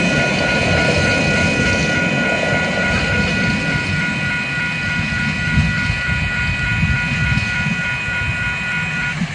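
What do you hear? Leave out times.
A TasRail freight train's wagons rumbling and clattering steadily over the level crossing.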